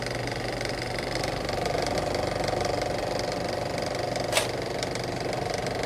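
A small machine running with a fast, steady clatter over a low hum, and one sharp click about four and a half seconds in.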